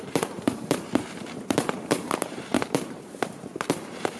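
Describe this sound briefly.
Celtic Fireworks 'Spiders Web' single-ignition firework firing shot after shot, with aerial bursts going off overhead.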